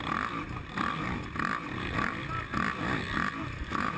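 Racing quad's engine heard from an onboard camera, its revs rising and falling over and over as the rider works the throttle on a dirt motocross track.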